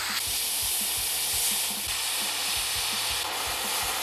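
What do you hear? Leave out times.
Oxy-propane cutting torch gouging old steel plate off a boat hull: a steady, loud hiss from the gas jet and the burning metal.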